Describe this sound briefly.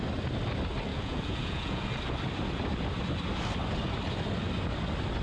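Racing kart's engine running at speed, heard from onboard with wind rushing over the microphone.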